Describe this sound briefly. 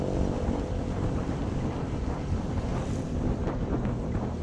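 Honda Click 125i scooter's single-cylinder engine running steadily under way, with wind buffeting the microphone.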